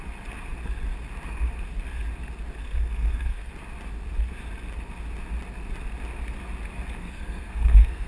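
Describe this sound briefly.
Wind buffeting an action camera's microphone while it moves along a gravel forest road, a low rumble with frequent small jolts.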